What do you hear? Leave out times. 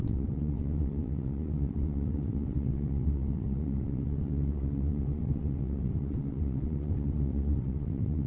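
Steady low rumble of airflow and engines inside the cabin of an Airbus A320-232 airliner on descent towards landing, with a faint steady hum.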